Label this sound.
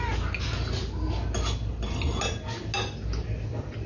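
cat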